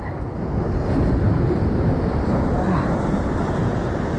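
Ocean surf washing against a jetty's concrete blocks, heard as a loud, steady rumble that swells a little about a second in.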